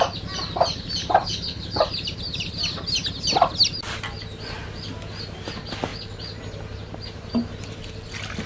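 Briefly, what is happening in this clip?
Domestic chickens clucking.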